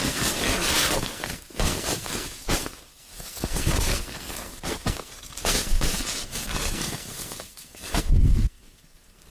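A tarp being shaken out and spread over a pine-needle ground, rustling and flapping in repeated bursts, with footsteps and a few sharp knocks. A heavy low thump comes near the end.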